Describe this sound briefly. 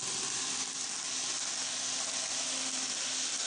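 N-gauge model electric train running round its loop of TOMIX track: a steady whir of the motor and wheels on the rails. It fades somewhat as the train runs along the far side.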